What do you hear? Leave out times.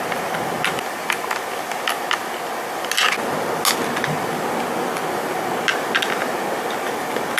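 Small screwdriver tightening screws into a clear plastic robot-toy body: faint, irregular clicks and ticks as the screws turn and the plastic shell is handled.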